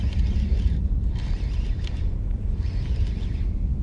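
Fishing reel cranked slowly on a retrieve, its gears whirring in a repeating rasp about once every one and a half seconds, over a steady low rumble.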